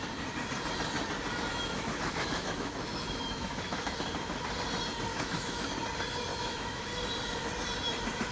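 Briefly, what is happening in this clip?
Empty coal cars of a CSX unit train rolling past close by at speed: a loud, continuous rhythmic clatter of wheels and trucks, pulsing as each car goes by, with a steady high ringing tone running underneath.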